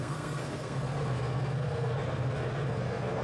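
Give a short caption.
A WDG-4 diesel locomotive passes close by.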